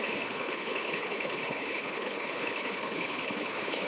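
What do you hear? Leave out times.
A steady, dense buzzing drone with no pauses, bright and high in pitch with little low end.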